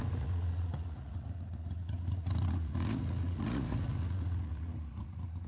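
2018 Harley-Davidson Sportster 1200 Custom's air-cooled V-twin running steadily through Vance & Hines exhausts, with a brief rise and fall in revs about three to four seconds in.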